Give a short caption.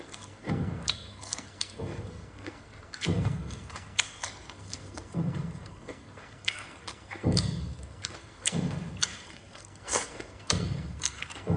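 Close-up eating sounds of a person chewing and biting fried crucian carp.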